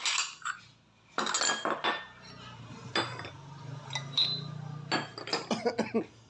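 Drinking glasses and a spoon clinking as drinks are made: a string of sharp separate clinks, with a quick run of taps about three-quarters of the way through and a louder cluster at the end.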